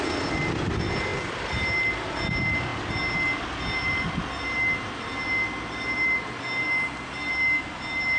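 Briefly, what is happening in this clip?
Level-crossing warning bells of a TM 2000 crossing, ringing as a steady run of short repeated high tones while the barriers come down: the crossing closing for an approaching train.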